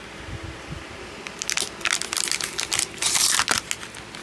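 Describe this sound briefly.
Plastic cup-noodle packaging handled by hand in irregular bursts of crackling and rustling: the plastic over-lid of the cup rubbing and squeaking against the table, and a foil sachet of tempura crinkling.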